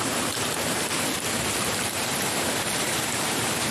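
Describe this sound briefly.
Rushing water of a rocky mountain stream, a loud, steady hiss.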